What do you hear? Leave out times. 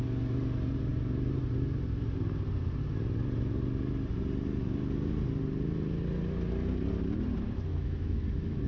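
Yamaha Ténéré 700 parallel-twin engine pulling hard up a steep dirt hill climb, its pitch rising and falling as the rider works the throttle.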